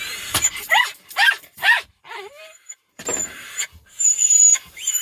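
Border terrier barking three quick, sharp times about half a second apart, followed by a softer, lower yelp.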